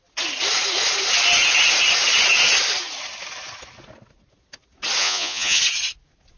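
Angle grinder's abrasive disc cutting into a steel leaf spring: a burst of about two and a half seconds that dies away as the motor spins down, then a second, shorter burst of about a second past the middle.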